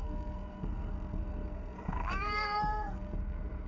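A cat meows once about two seconds in: a drawn-out call that rises at first and then holds for about a second. Under it runs a steady low drone with regular ticking.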